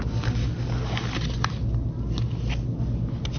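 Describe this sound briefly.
Pages of a large paperback book being turned and handled, giving short papery rustles and crackles.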